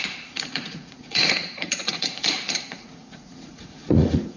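Metal AN hose-end fitting being handled and threaded onto a rubber oil line by hand: scattered light clicks and rattles of metal parts, then a dull knock about four seconds in and a sharp click near the end.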